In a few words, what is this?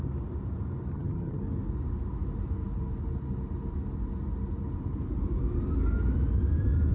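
jet engine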